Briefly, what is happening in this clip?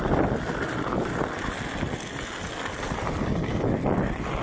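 Wind buffeting the microphone of a Onewheel Pint moving along a dirt trail, a steady, gusty rumble that rises and falls, mixed with the tyre rolling over the packed dirt.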